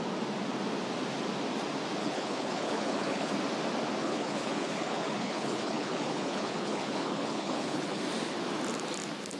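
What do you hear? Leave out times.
Steady, even background hiss with no distinct events in it.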